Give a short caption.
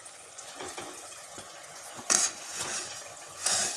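Fried chicken pieces being added to masala gravy in a kadai and stirred: a low sizzle with clinks and scrapes of a spoon and plate against the pan.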